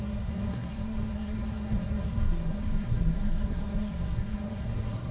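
Steady electrical mains hum with background hiss from the recording setup, with a strong low tone and a ladder of fainter, evenly spaced overtones.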